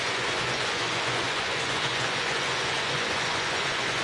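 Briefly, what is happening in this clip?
HO-scale model trains running on the layout: a steady whir of small electric motors and metal wheels rolling on the track, with a faint high whine that comes and goes.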